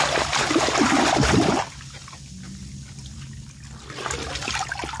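Water splashing as a large basket is swept through shallow ditch water to scoop fish, for nearly two seconds, then a lull, then softer trickling and dripping near the end as water drains through the basket.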